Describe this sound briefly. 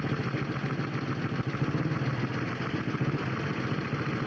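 Vintage motorcycle engine running, under a steady hiss across the whole sound.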